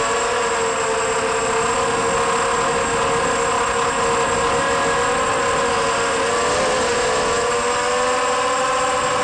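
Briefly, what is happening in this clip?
Electric motor and propeller of an FPV model aircraft, heard through its onboard camera.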